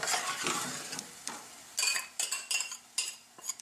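Metal spoon stirring tomato puree in a stainless steel pan, with sizzling from the hot oil. About halfway through, the stirring gives way to a run of sharp clinks and scrapes as the spoon strikes the pan and the puree bowl.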